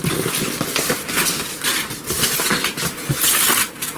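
Rustling and crinkling of crinkle-cut kraft-paper packing filler and polystyrene foam slabs being lifted out of a cardboard box, with many small scrapes and clicks.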